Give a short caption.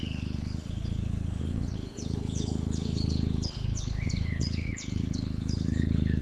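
Birds chirping and trilling in short, repeated calls.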